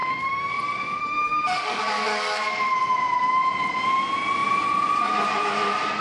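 FDNY ladder truck's siren winding up in a long rising wail, then holding a high, slowly wavering pitch. A lower horn sounds about one and a half seconds in and again near the end.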